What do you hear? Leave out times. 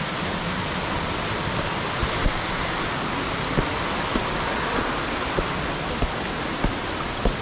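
Steady rushing of flowing water.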